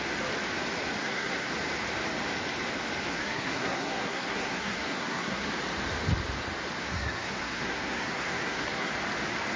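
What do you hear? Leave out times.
Steady rushing of a tall mountain waterfall, about 90 metres of falling water.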